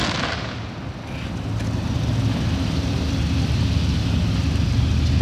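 Aerial fireworks shells bursting: a sharp bang just after the start trails off in a hissing crackle over about a second, a low rumble lingers, and another bang comes about five seconds in.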